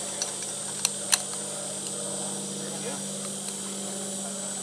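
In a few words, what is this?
carabiner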